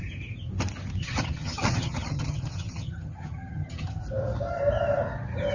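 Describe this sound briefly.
Chickens and small birds calling: short chirps come throughout.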